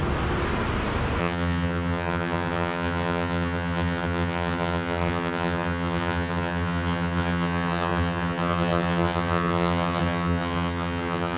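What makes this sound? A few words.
traffic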